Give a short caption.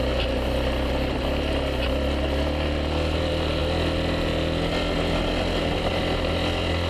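A Yamaha XTZ 250 Lander's single-cylinder four-stroke engine running steadily on the move. Its note steps down and back up a few times as the throttle changes, under a constant rush of wind noise.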